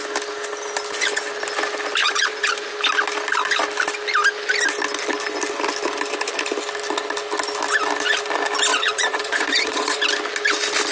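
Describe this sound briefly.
African grey parrot prying keycaps off a computer keyboard with its beak: a busy run of small plastic clicks and rattles, with squeaks.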